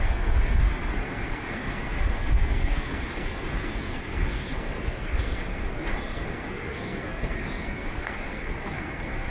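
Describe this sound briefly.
Wind buffeting the microphone in low gusts over a steady rushing background.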